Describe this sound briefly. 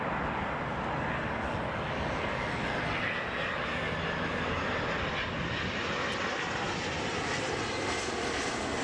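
Jet airliner's engines passing low overhead on final approach.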